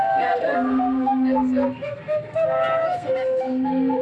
Hosingen, Luxemburg - Hosingen, nature park house, summer fair, water orchestra
Auf dem Sommer-Familienfest des Naturpark Hauses. Die Klänge des Wasserorchesters.
At the summer family fair of the nature park house. The sounds of the water orchestra.
Hosingen, Luxembourg, 5 August 2012, 14:30